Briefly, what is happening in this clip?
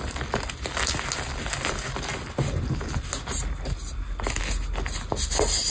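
Blocks of gym chalk crushed and broken by hand in loose cornstarch: irregular crunching and crumbling, with sharp snaps now and then as pieces break.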